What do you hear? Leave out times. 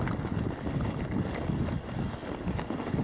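A mountain bike rolling fast over a rough dirt trail: tyres rumbling and the frame clattering over bumps, with wind buffeting the microphone.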